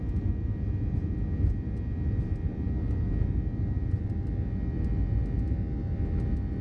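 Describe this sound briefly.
Cabin noise inside a Boeing 737-800 during its takeoff roll and climb-out.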